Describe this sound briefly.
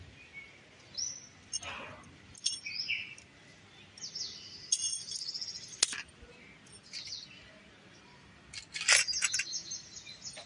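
Small birds chirping faintly on and off.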